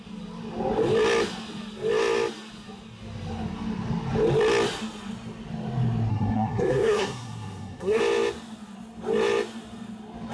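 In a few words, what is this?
car horn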